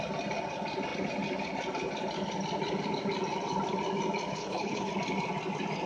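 Rockwell drill press's electric motor running with a steady hum, driving the spindle through its step-pulley V-belt.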